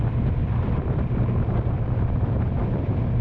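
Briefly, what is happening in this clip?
Motorcycle engine running at a steady cruising speed, a constant low drone, with wind rushing over the microphone.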